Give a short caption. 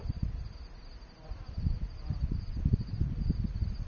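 Steady high insect trilling, one layer pulsing quickly beneath a continuous buzz, over wind buffeting the microphone in uneven gusts; the wind is the loudest part.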